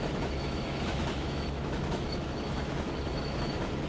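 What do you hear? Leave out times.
HO scale model diesel locomotive and cars running on track close by: a steady rolling clatter of wheels on rail with a low hum under it.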